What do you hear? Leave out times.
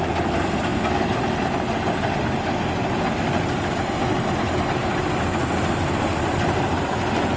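Maxxi Bimo Xtreme rice combine harvester running steadily at working speed as it cuts and threshes rice: a constant engine drone with a steady hum over the machinery's rumble.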